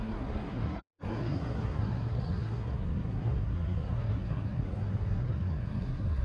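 City street noise: a steady rumble of traffic, cut off by a brief dropout about a second in.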